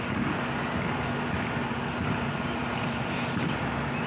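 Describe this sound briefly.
Outdoor ambience.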